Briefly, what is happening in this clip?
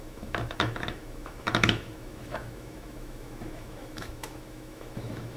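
Black plastic zip ties being threaded and pulled around a corrugated plastic dishwasher drain hose: scattered light clicks and rustles in a few bunches.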